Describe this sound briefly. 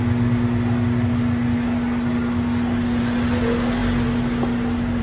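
Tyre-changing machine's electric turntable motor running with a steady hum as a scooter tyre is worked onto its rim.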